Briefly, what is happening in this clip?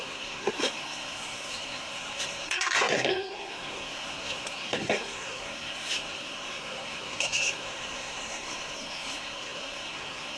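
Metal cookware clinking: an aluminium pot and its lid handled, and a spoon tapping against the pot and a steel plate while fish curry is served, over a steady hiss.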